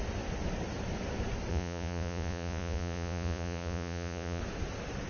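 A running aquarium filter making a steady, even rushing noise as it churns the water.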